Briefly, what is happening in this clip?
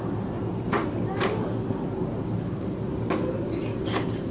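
Pruning scissors snipping rosemary stems.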